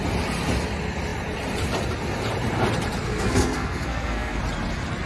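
Steady low rumble of an idling motor vehicle engine, with a few knocks as plastic storage trunks are pushed onto the pickup's load bed.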